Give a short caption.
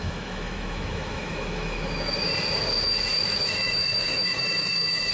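Diesel railbus train of two SA137 units with a coach between them rolling slowly into the terminus, its running noise building.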